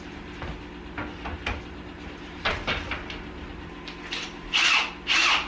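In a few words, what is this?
cordless drill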